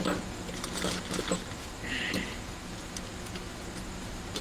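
Scattered light clicks and handling noises, with a short scratchy scrape about halfway through, as a dull utility knife cuts open a plastic parts bag.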